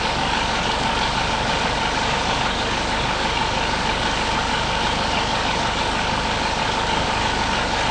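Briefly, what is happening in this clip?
Mitsubishi Pajero's engine running steadily at low revs.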